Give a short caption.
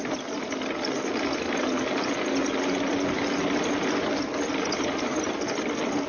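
Homebuilt wooden tank driven by dual NPC Black Max electric motors, its plywood-slat tracks clattering over pavement as it drives.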